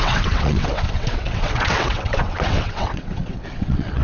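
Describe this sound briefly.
A man breathing hard and grunting with effort as he wades through deep mud and clambers back into a kayak, with scattered knocks and scrapes against the hull.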